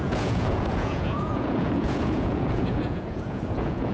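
Fireworks going off in quick succession: a continuous rolling rumble of distant bangs with a few sharper cracks.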